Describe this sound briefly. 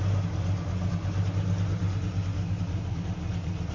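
Small-block Chevrolet 350 V8 idling steadily.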